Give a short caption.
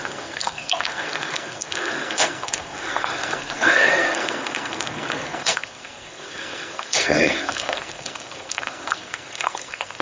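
A wooden spoon stirring watery sodium silicate solution in a glass bowl: faint liquid sloshing and dripping, with a few sharp clicks scattered through it.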